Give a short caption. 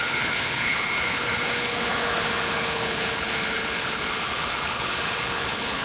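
GMP King Cobra radio-controlled helicopter in flight, its two-stroke glow engine and rotor running with a whine that rises and falls in pitch as it manoeuvres.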